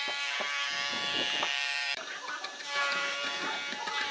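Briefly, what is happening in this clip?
Hand chisel paring into pine, with sharp cracks and snaps as slices of wood split off, over a steady electrical hum.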